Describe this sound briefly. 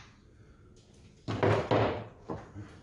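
Ratchet wrench clicking in a quick series as the top nut is run down on a coilover shock shaft.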